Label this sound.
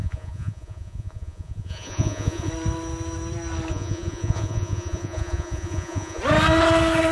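RC boat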